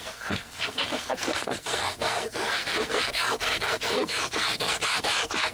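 A trim-coat wipe rubbed by a gloved hand over the textured black plastic of a utility vehicle's door frame, in quick, even scratchy strokes of about four or five a second. The plastic is sun-faded, dried out and chalky.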